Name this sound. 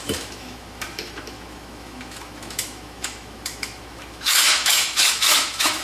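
impact wrench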